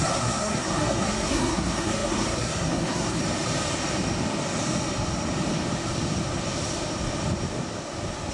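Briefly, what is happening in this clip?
Airbus A320's twin turbofan engines at taxi power as the airliner rolls past.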